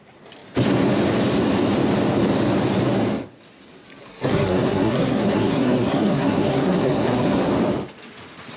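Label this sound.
propane burner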